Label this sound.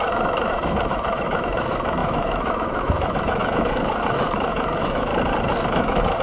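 motorcycle engine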